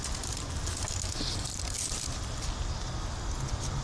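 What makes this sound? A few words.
nest rustling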